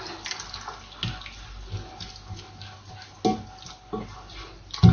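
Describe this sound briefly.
Wooden spoon stirring wet minced beef and tomatoes in a baking dish: faint, scattered wet squelches and soft knocks of the spoon against the dish.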